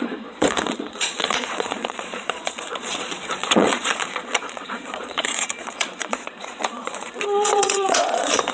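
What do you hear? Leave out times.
A sheet of paper being folded and creased by hand, crinkling and rustling with many short, sharp crackles.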